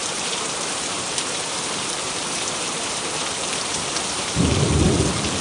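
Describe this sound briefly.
Steady rain falling, an even hiss.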